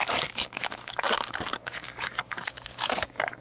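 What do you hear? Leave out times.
Trading card pack wrapper being torn open and crinkled by hand.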